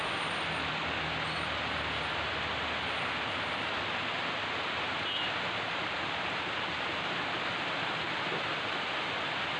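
Heavy rain pouring steadily, a dense, even hiss. A brief faint tick about five seconds in.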